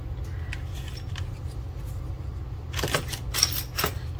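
Hands handling small unboxed parts: a few light clicks and taps, then a crinkling plastic parts bag for about a second starting about three seconds in, over a steady low hum.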